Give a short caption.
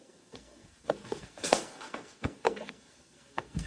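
Handling noise from a baby blanket being folded: soft thumps and brief rustles of cloth.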